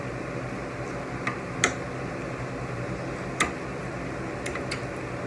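Metal fork clicking against a plate several times during eating, about six short sharp clicks scattered over a steady background hiss, the loudest about one and a half seconds in.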